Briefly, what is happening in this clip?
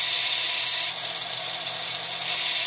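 Rotary carving tool's small bit grinding wet fire agate: a hissing grind over a steady motor whine.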